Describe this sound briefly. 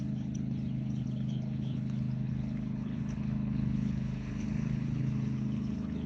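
Hoofbeats of a horse loping on soft arena dirt.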